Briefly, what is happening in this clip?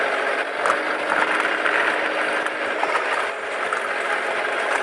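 Plastic toy tipper truck rolling over a dirt path, its wheels and body rattling and grinding steadily; it starts abruptly and keeps going without a break.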